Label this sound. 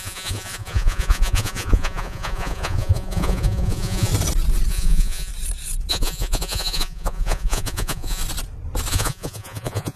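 chopping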